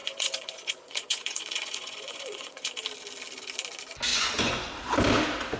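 Rapid clicking and rattling as a car's plastic lower engine cover is worked loose from the underbody. About three and a half seconds in, a louder scraping rustle with a thud as the panel is pulled down.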